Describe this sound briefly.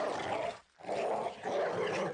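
Dog growling.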